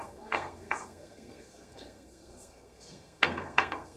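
Billiard balls clacking as they are knocked together and set out on the pool table: a few sharp clicks in the first second, then two more close together near the end.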